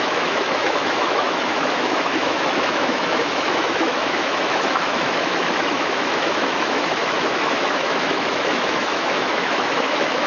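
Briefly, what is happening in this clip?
Shallow rocky stream running over stones, a steady close rush of water that does not change.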